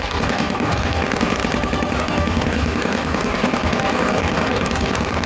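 Airsoft gun firing one long full-automatic burst: a fast, even stream of sharp shots that starts just after the beginning, over a steady low drone.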